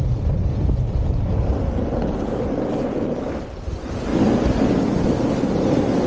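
Wind buffeting the camera microphone and skis hissing over groomed snow on a downhill run, growing louder about four seconds in.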